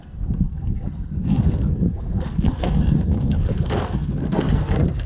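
Wind buffeting the microphone in a steady low rumble, joined about a second in by a louder rushing noise.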